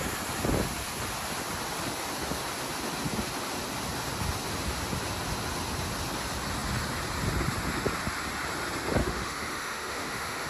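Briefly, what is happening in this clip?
Steady rushing and splashing of a riverboat's paddlewheel churning the river, with wind buffeting the microphone in gusts.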